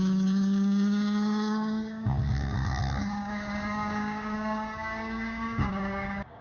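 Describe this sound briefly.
Rally car engine at high revs pulling hard.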